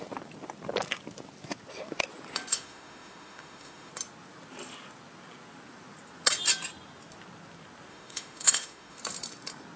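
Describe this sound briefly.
Close-miked chewing and mouth sounds of eating chocolate Oreo crumb cake with cream, with crunching of the cookie crumbs.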